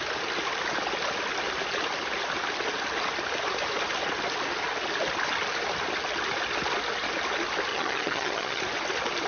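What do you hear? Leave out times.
Small rocky creek running over stones: a steady, even rush of flowing water.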